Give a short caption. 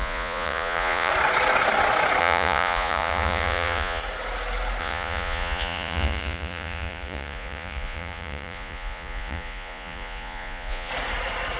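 Freightliner semi truck tractor's diesel engine running as the truck drives slowly across a field, swelling louder several times, with wind on the microphone.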